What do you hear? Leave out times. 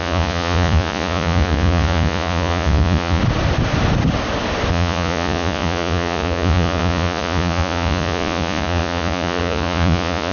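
Wind buffeting the microphone in uneven gusts over the steady wash of sea surf breaking on a sandy beach.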